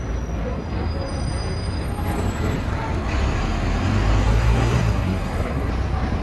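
Street traffic, with a heavy vehicle's low engine rumble swelling to its loudest a little past halfway, and a hiss over it at the same time.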